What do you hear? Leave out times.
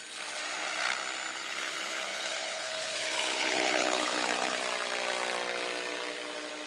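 Electric 700-size RC helicopter in flight: its rotor and motor whine sweeps up and down in pitch again and again as it passes to and fro and manoeuvres.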